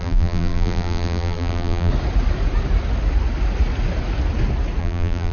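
Small sea waves washing against a rocky shore, with wind rumbling steadily on the microphone.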